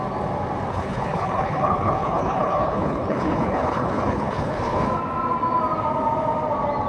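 Busy street traffic ambience: a steady noise of vehicles with high whining tones running through it, which shift about five seconds in.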